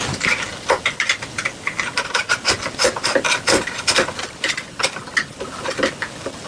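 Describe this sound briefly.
Hand sanding of a hardened fibreglass-and-resin hull edge with sandpaper.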